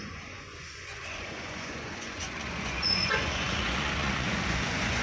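Truck driving past close by, its engine and tyre noise growing louder as it nears, with a short horn toot about three seconds in.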